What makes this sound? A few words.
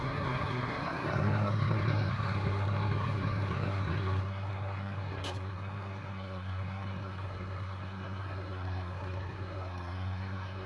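backhoe loader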